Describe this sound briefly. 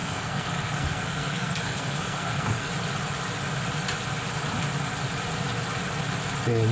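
Nanban vinegar boiling with sliced okra in a frying pan: a steady bubbling hiss with a few small pops. It is being boiled to cook off the alcohol in the mirin.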